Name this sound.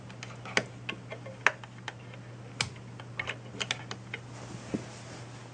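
model train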